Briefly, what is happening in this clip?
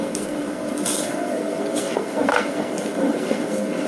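Close-up eating sounds: crisp jalebi bitten and chewed, with scattered sharp crunches.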